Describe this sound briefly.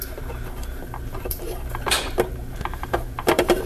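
Wires and a plastic wire nut being handled in a steel electrical box: scattered clicks, taps and rattles.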